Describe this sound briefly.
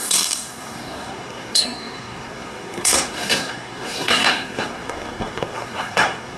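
Small scrap-metal parts clinking and knocking as they are handled, in irregular strokes, a few of them ringing briefly with a high tone.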